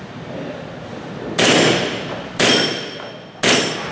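CO2-powered 1911 blowback airsoft pistol firing three shots about a second apart, the slide cycling on each. Each shot is a sharp crack with a short metallic ring.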